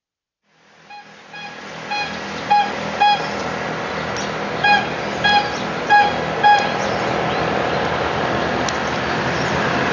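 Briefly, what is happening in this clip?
Vehicle horn tooting in a series of short beeps, mostly in quick pairs, over steady road noise from moving traffic.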